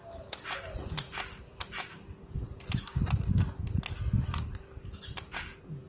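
Toy excavator's motorised arm at work: irregular plastic clicks and rattles, with a run of low thumps about two and a half to four seconds in.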